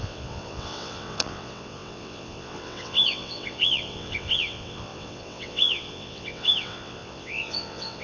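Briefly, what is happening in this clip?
A small bird calling.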